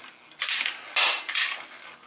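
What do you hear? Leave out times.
Manual caulking gun being pumped to lay a bead of construction adhesive.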